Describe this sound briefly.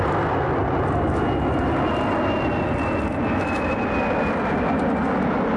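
Loud, steady jet noise from a Boeing C-17 Globemaster III's four turbofan engines as it flies by in a banking display manoeuvre.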